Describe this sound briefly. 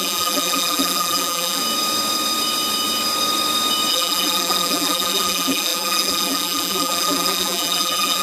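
HAAS TL-3 CNC lathe spindle turning a small aluminium part at speed: a steady electric whine made of several high pitched tones, over a low running hum.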